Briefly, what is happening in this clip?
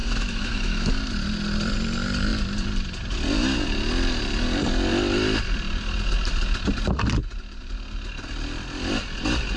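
Dirt bike engine running under way, its pitch rising and falling as the throttle is worked.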